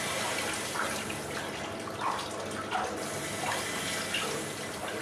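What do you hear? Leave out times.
Water running from a tap into a partly filled ceramic washbasin while a hand scoops and pours water over a baby monkey, with small splashes.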